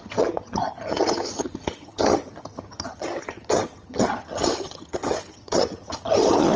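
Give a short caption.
Close-miked eating sounds: biting into and chewing roast chicken, and slurping dark sauced noodles, as a string of irregular crunches, bites and chews.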